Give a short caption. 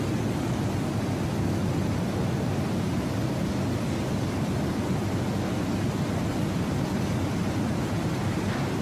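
Mushroom pre-cooking line running: a loud, steady, even machine noise, deepest in the low range, with no separate knocks or clicks.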